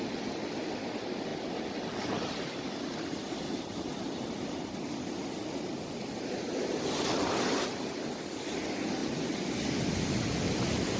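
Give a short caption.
Small sea surf breaking and foam washing up and back over a sandy beach, a steady rushing wash with three louder surges.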